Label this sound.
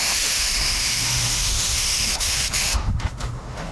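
paint sprayer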